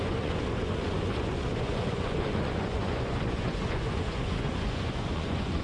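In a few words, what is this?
kart engine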